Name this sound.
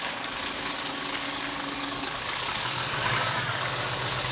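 truck engine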